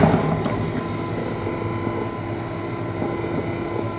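Electric motor of a pestle-and-mortar mixing machine switched on at its first, slow speed (about 38 rotations a minute), turning a pestle through honey and rock salt in a ceramic mortar. A sudden start, then a steady hum.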